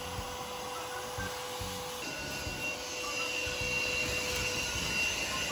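A small motor running steadily, with a rushing whoosh and a thin high whine that grows stronger about one and a half seconds in.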